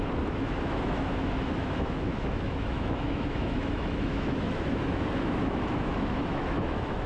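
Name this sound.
road noise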